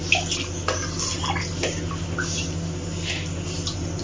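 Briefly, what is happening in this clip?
Wooden spatula stirring rice and vegetables in water in a pressure cooker pot: light sloshing and splashing, with scattered knocks and scrapes of the spatula against the pot. A steady low hum runs underneath.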